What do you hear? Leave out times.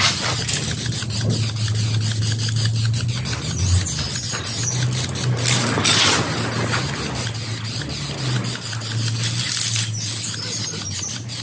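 Aerosol spray can spraying in short hisses, with many light clicks and small rattles in between.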